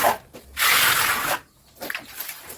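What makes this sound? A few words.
plastering tool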